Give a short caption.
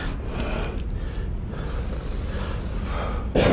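Hands rubbing and brushing the pile of commercial carpet over a freshly joined seam: a busy run of scratchy rubs and light clicks.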